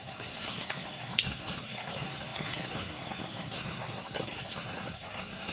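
Pot of rice in water at a rolling boil, a steady bubbling with small pops, the rice nearly done. A single sharp click sounds about one and a half seconds in.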